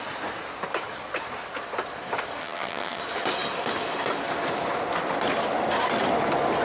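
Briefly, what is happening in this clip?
Steel wheels of passing railroad passenger coaches clicking over the rail joints, the clicks often in pairs, over a steady rolling rumble.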